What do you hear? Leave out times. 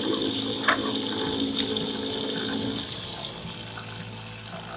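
Water rushing and gurgling through a custom split-radiator coolant loop, pushed by a generic automotive electric coolant pump running on 12 volts at only half an amp.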